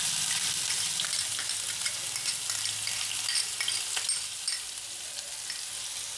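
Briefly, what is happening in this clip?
Chopped onions sizzling in hot oil in a frying pan, with small crackles. The sizzle is loudest just after the onions go in and dies down gradually as they settle in the oil.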